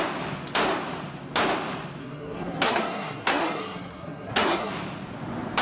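Handgun shots fired one at a time at an uneven pace, seven in about six seconds, each with a long ringing echo off the walls of an indoor range.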